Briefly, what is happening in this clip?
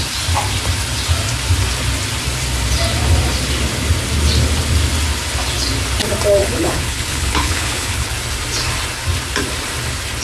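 A spatula stirring and tossing mung bean sprouts in a hot wok, with light frying.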